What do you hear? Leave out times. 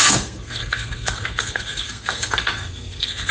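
Aerosol carburetor cleaner hissing out of the can in long blasts into a small-engine carburetor body.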